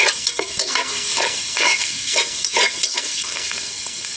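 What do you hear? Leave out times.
A metal spatula scraping and clinking against a metal pot while stirring spice paste and fish paste that sizzle as they fry.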